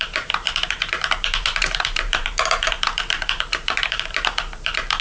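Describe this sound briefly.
Typing on a GMMK Pro mechanical keyboard modded with lubed, filmed tactile switches (Durock T1 housings and springs with Halo Clear stems), screw-in stabilizers and GMK Maestro keycaps.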